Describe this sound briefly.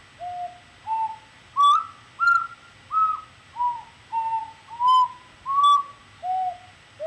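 Ocarina played slowly, one pure, breathy note after another in a simple tune within about an octave, with a short pause before the last two notes.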